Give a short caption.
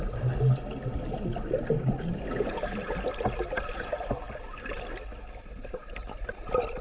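Water splashing and sloshing, irregular and full of small knocks.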